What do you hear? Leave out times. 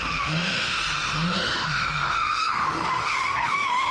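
Car tyres squealing continuously as the car slides in wide circles, its engine running hard underneath.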